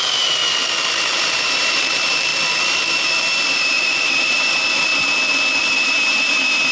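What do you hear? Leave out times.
Cordless AL-KO mini chainsaw running at full speed without cutting.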